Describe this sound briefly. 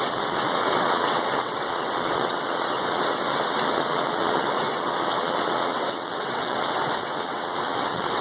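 Heavy rain from a severe thunderstorm pouring down steadily, an even unbroken hiss with no thunder.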